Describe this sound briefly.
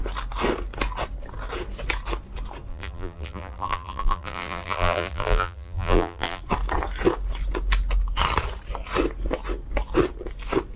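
A person biting and chewing soft crunchy ice close to a clip-on microphone: a dense, unbroken run of crisp crunches.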